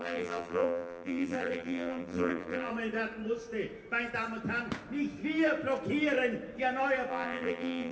berlin, strasse des - no nukes protesters approaching
anti nuclear power demonstration reaches final destination.
Germany, March 2011